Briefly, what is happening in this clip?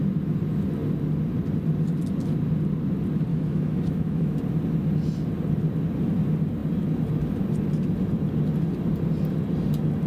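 Cabin noise of an Airbus A320-200 taxiing: a steady low drone from the idling jet engines and the rolling airframe, with a strong low hum.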